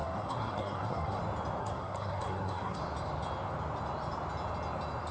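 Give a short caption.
Steady outdoor background drone with a low rumble underneath and faint high chirps and ticks, unchanging in level.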